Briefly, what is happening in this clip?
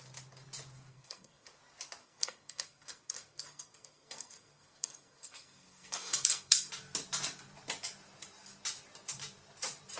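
Rapid small clicks and rattles of plastic and metal as a Lenovo B50-80 laptop's hard drive is worked loose and lifted out of its bay.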